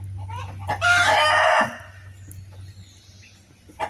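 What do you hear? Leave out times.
Chickens clucking in quick runs of short notes, with a rooster crowing.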